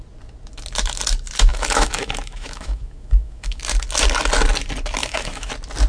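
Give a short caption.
Foil trading-card pack wrappers being torn open and crinkled by hand, in four bursts of crackling with short pauses between.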